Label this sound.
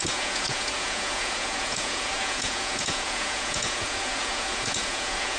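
mouse click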